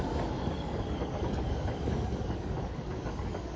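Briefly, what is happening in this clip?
Subway train of R62A cars running into an elevated station, its wheels rumbling and clattering over the rails, with a faint high wheel squeal and a falling whine as it slows.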